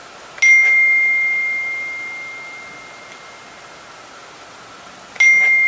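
Two bell-like dings, one about half a second in and another about five seconds later. Each is a single clear high tone struck sharply that fades slowly.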